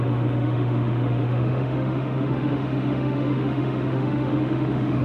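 Acura Integra's four-cylinder engine and tyres on a wet road, heard from inside the cabin while cruising: a steady low hum under an even road-noise hiss.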